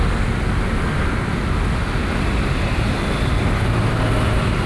苓雅區福南里, Kaohsiung City - in front of the temple
In the square in front of the temple, Traffic Sound